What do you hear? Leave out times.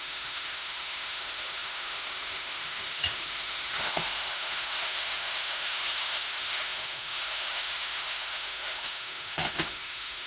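Cubed beef sizzling as it sears in a frying pan, with a steady hiss of hot oil. A utensil stirs the meat and clicks and knocks against the pan now and then.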